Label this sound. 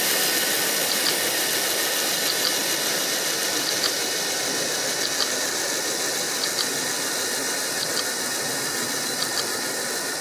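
camera shutter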